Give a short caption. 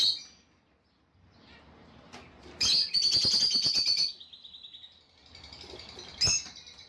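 Lovebirds chattering.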